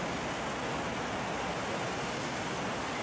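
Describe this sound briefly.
Whitewater rushing over a standing river wave: a steady, loud rush of churning water that does not let up.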